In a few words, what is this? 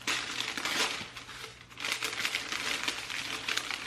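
wrapping paper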